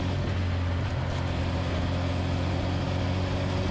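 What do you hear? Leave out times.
Exhaust note of a Honda CB1000R's inline-four engine through a G&G exhaust with the baffle fitted, on the move. The pitch rises and falls several times as the throttle is worked.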